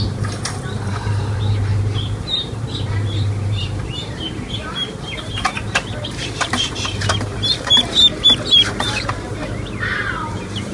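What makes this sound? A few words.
duckling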